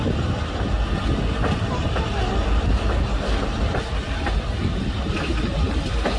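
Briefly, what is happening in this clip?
Passenger train running along the rails: a steady low rumble with a scattering of sharp clicks from the wheels.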